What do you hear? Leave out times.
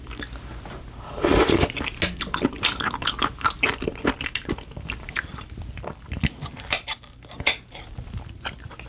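Close-miked chewing and mouth sounds of eating steamed clams and other shellfish, with irregular clicks of metal tongs and kitchen scissors against shells.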